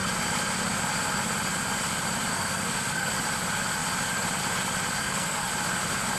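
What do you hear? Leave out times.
Forage chopper (chaff cutter) running steadily while it chops green fodder: a continuous machine drone with a steady high whine over it.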